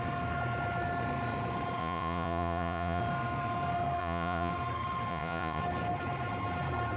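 Towering racks of horn loudspeakers at a DJ box competition, blasting a long, steady, horn-like chord of several notes over a low rumble.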